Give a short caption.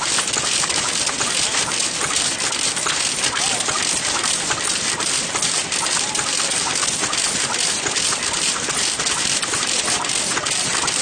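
Noda single-cylinder kerosene stationary engine running, a fast, uneven clatter of clicks and knocks, with other old stationary engines running alongside.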